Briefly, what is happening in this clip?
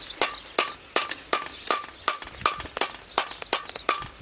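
Heavy knife mincing raw chicken on a wooden tree-stump chopping block.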